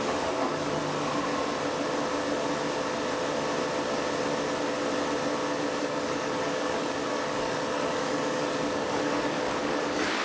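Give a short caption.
Colchester Tornado 110 CNC lathe running through a machining cycle: a steady machine hum with several steady tones from its drives.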